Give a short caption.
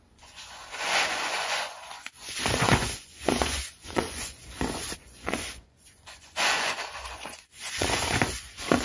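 Fingers crushing and rubbing chunks of baked baking soda into a bed of powdered baking soda: gritty crunching and scraping strokes.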